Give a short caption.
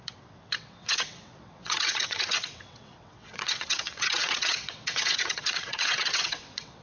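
A pair of deer antlers rattled together by hand.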